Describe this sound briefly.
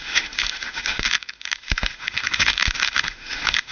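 Snowboard riding over snow: the board's base and edges hiss and scrape, broken up by many short knocks and clicks as it chatters over chopped-up powder.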